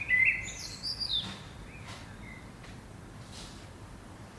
Chem. Maurice, Toulouse, France - Chemin Maurice
quiet street in a pleasant residential area.
Captation : ZOOMh4n
France métropolitaine, France, 28 April 2022, 12:30